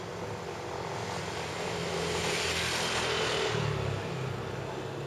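A road vehicle passing close by on the street, its engine and tyre noise swelling to a peak about halfway through and then fading away.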